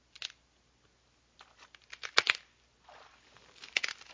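A dead standing sapling cracking and snapping at its base as it is pushed over by hand, with dry undergrowth crunching underfoot. There is a short crack about half a second in, a dense burst of sharp cracks at about two and a half seconds (the loudest), and another burst near the end.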